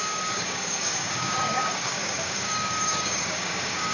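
A construction machine's motion alarm beeping, one steady tone about every 1.3 seconds, four beeps, over the steady running of its engine.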